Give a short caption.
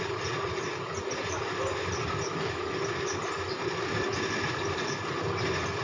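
Fabric checking machine running steadily as cloth feeds through it: an even mechanical hum and rumble with no breaks.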